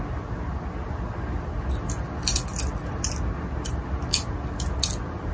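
Cotton fabric rustling in a handful of short crisp crackles, clustered in the middle few seconds, as the layers of a romper leg are handled and worked into place; a faint steady low hum underneath.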